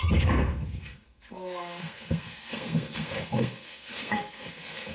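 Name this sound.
cupboard door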